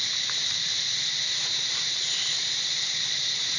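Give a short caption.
Steady, high-pitched insect chorus that keeps going without a break, with a few faint clicks scattered through it.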